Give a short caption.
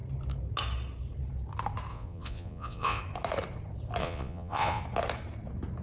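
Dry chalk being bitten and chewed: a string of irregular sharp crunches, a few noticeably louder than the rest, as the pieces are ground between the teeth.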